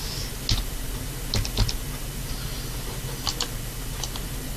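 Irregular, scattered clicks of a computer mouse and keyboard, about eight in all, the sharpest about a second and a half and one and a half seconds in, over a low steady hum.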